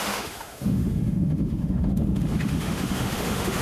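ASMR rain made by spraying water onto a microphone: a fine hiss that breaks off about half a second in. Under a second in, a sudden loud low rumble starts and carries on, and the spray's hiss rises again near the end.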